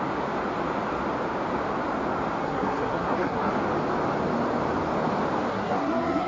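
Steady, even rumble of traffic and railway noise, with no horn, brake squeal or distinct wheel clatter standing out.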